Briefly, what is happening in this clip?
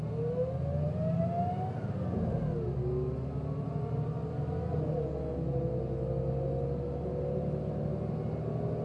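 MAN SL202 CNG city bus pulling away and accelerating.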